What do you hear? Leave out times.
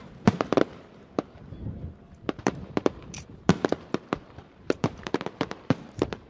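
Aerial fireworks display: many sharp bangs and crackles from bursting shells.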